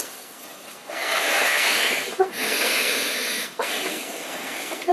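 A man blowing by mouth into the one-way fill valve of an inflatable tent's air frame: long blows of a little over a second each, broken by quick breaths in between, starting about a second in.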